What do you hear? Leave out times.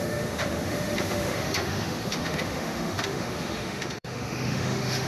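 Road traffic and vehicle engines running nearby, with a few sharp clicks of a steel ring spanner on a bolt.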